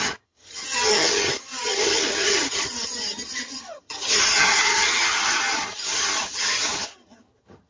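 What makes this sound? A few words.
die grinder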